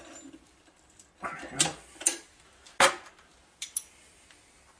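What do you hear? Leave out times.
Metal bracket parts clanking and clinking against each other and the jack plate as they are handled and fitted: about half a dozen sharp metallic knocks, some ringing briefly.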